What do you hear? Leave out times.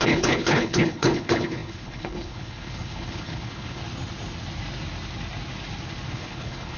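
Vegetables frying in curry masala in a kadai, with a steady sizzle while a metal spatula stirs and scrapes them.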